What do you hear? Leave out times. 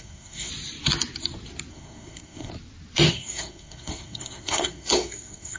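Scattered sharp plastic clicks and soft scraping as a flat plastic pry tool works under a Logitech MX Keys keycap, sliding along its edge and popping the clips and metal stabiliser bar loose.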